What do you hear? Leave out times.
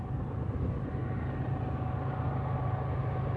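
Diesel-electric locomotives of an approaching double-stack freight train: a steady low engine rumble with a faint whine, growing steadily louder as the train nears.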